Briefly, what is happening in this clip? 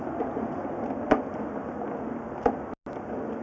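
Sewer inspection camera's push cable being pulled back out through the drain line.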